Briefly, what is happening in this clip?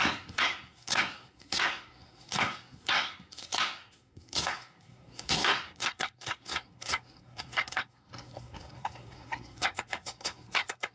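Chef's knife chopping a red onion on a plastic cutting board: quick runs of sharp knife strikes against the board, broken by short pauses.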